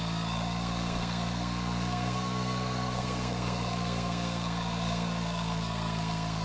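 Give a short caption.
Yamaha MT-09 Tracer's inline three-cylinder engine running through an Akrapovič exhaust, heard from the rider's seat.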